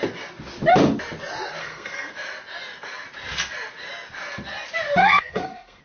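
A woman gasps and cries out in fear twice, each cry rising in pitch. A sharp crack comes right on the end of the second cry, and then it goes quiet.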